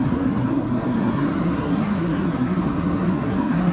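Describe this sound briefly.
Geothermal steam vent blasting a strong jet of steam from the ground, heard at close range as a loud, steady hiss and rush.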